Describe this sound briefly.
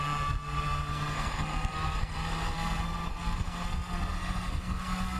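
Go-kart engine heard from onboard during a lap, its pitch climbing steadily as it accelerates along the straights.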